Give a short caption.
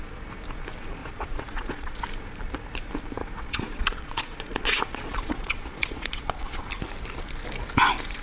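Close-miked eating of large chili-sauce marinated prawns: irregular wet bites, chewing and sucking of flesh off the shells, with small crunches.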